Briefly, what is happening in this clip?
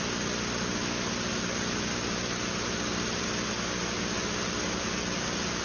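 Steady low hum with an even hiss over it, unchanging, with no distinct events.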